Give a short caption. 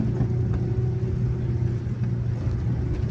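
Passenger bus engine running with a steady hum while the bus drives along, heard from the driver's seat.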